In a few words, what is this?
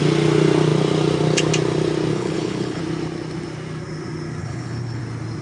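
vehicle engine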